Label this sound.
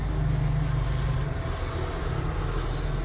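rumble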